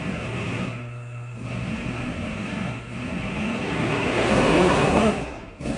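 A small motor running in stretches of one to two seconds, stopping briefly between them and loudest a second from the end.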